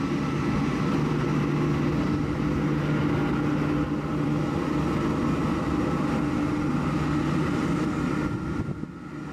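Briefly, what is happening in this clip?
Airbus A320-200 jet engines running steadily at taxi power.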